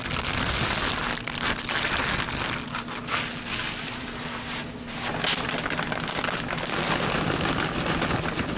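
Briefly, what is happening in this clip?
Ingredients being tipped and shaken out of containers onto minced meat in a large stainless steel mixing bowl: chopped onion, a moist paste.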